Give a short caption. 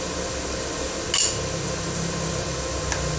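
A series of sharp, crisp clicks.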